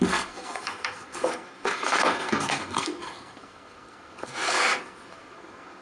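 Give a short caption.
Hands handling a large round metal rain shower head in its cardboard box.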